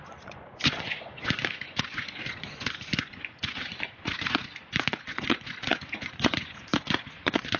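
Aerial fireworks display: a rapid series of shell bursts and bangs, several a second, growing dense from about half a second in.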